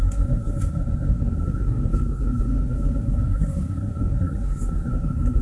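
Steady low background hum with a faint constant whine over it, and a few faint ticks.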